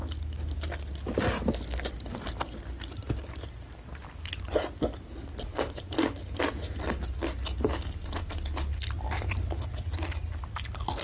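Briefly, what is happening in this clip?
Close-miked chewing and lip-smacking of rice and fish in green-chili sambal eaten by hand, with crunchy bites throughout.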